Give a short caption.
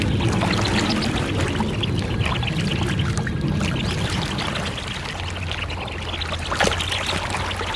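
Mandarin ducks paddling and jostling in a tight flock, their splashing churning the water steadily.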